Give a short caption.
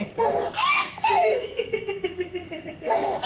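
A baby laughing in several bouts of pulsing, high-pitched laughter.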